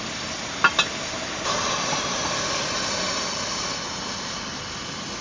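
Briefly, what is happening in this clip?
Metal clinks and knocks from a street-food stall's steel cabinet.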